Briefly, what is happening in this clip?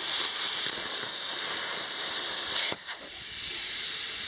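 An angle grinder cutting an aluminium tread-plate sheet, a loud high hiss.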